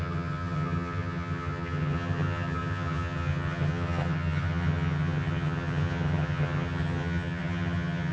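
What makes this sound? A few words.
4x4 engine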